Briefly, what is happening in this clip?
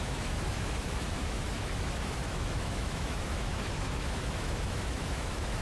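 Rain falling as a steady, even hiss.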